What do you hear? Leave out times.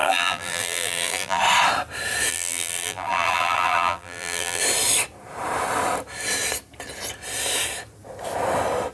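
A man breathing hard through the mouth close to the microphone.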